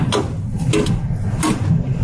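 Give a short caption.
Screwdriver loosening small screws on a UV printer's metal capping-station mount: a dozen or so irregular sharp metallic clicks and ticks, over a steady low hum.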